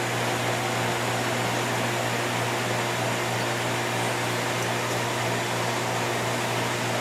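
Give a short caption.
Steady fan hum and hiss.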